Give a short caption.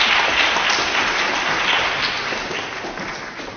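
Concert audience applauding steadily.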